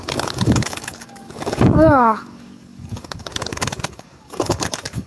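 Racing pigeon's wings flapping in clattering bursts as it is handled, with a short falling vocal call about one and a half seconds in.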